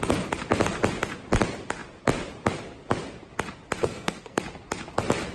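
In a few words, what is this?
firework cake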